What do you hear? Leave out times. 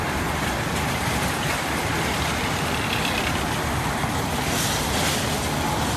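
Parking-lot ambience: a steady low rumble of traffic.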